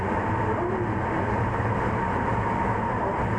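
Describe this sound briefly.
Onboard running sound of a Sapporo Municipal Subway 9000 series rubber-tyred train with a Hitachi IGBT VVVF inverter, heard inside the car in the tunnel.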